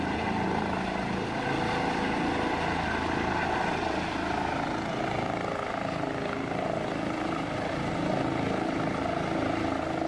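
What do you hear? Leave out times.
Air ambulance helicopter's engine and rotor running steadily at close range as it comes in and sets down for a high-altitude mountain landing.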